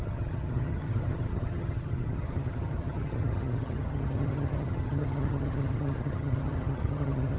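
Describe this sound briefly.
Interior of a 2001 Orion V diesel bus under way.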